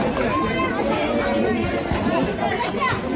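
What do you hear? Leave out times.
Many people's voices talking and calling over one another.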